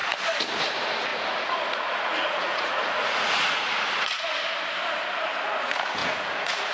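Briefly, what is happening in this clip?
Ice hockey play: hockey sticks and puck knocking and clacking over a steady wash of skate and rink noise, with players shouting.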